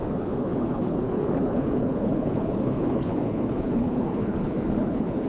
Strasbourg, Place de la Cathedrale, Frankreich - Inside the Cathedral Notre Dame
Inside the cathedrale. The mass on Palm Sunday had just finished, lots of people leaving and entering the church at the same time, the organ is still playing.
Strasbourg, France, 13 April, ~12:00